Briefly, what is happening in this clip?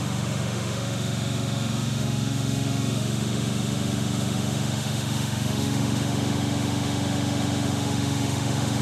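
Gasoline engine of a remote-control tracked lawn mower running steadily.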